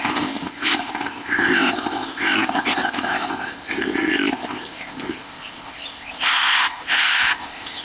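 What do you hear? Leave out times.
Impala ram's rutting calls.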